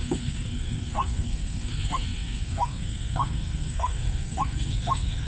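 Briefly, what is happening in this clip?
White-breasted waterhen call.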